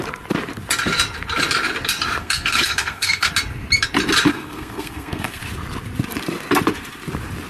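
Footsteps on dry grass, and a clattering, clinking rattle of a metal wire-mesh gate and a plastic pet carrier as they are handled, busiest about one to three seconds in, with a few single knocks after.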